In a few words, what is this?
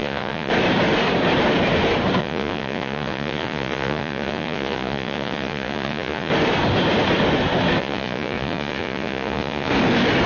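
train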